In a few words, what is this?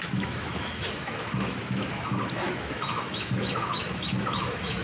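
bird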